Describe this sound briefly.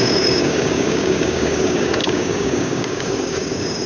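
Insects singing.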